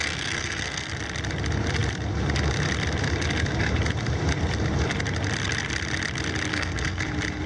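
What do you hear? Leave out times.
Studebaker M29C Weasel tracked carrier on the move: its Studebaker Champion six-cylinder engine running steadily under way, with its tracks rolling over the grass. The engine note wavers slightly.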